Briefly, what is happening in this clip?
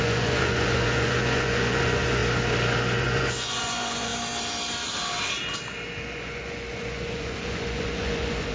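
Sears Craftsman radial arm saw running and being pulled through a wooden block.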